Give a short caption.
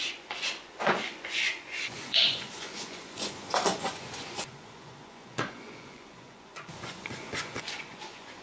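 Small handling noises of a paint tube being opened.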